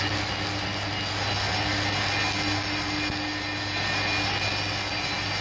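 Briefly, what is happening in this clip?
Stick welding on a steel truck wheel rim: the steady crackling hiss of the electric arc.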